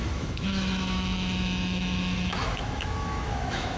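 A phone vibrating: a steady low buzz lasting about two seconds, cut off by a sharp click.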